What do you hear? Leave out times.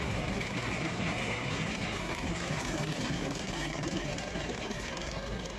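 Automatic car wash heard from inside the car: water jets and rotating brushes pounding over the body and glass, with the wash machinery rumbling, as a loud steady rush of noise.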